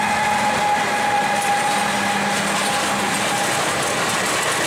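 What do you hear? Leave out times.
Newag Dragon 2 electric locomotive (ET26) hauling a long freight train of open coal wagons past at close range.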